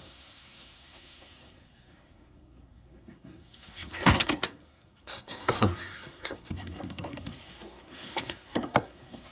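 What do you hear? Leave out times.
A few sharp knocks and thumps against a wooden table.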